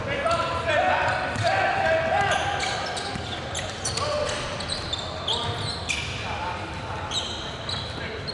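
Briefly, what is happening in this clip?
Basketball being dribbled and bounced on a hardwood gym floor during a game, with players' voices calling out in a large hall and repeated short knocks throughout.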